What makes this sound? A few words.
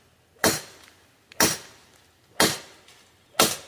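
sword chopping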